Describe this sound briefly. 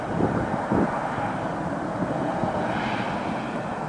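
Twin-engine jet airliner taking off.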